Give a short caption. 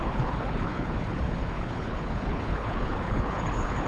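Steady city street traffic noise, an even rush of passing cars.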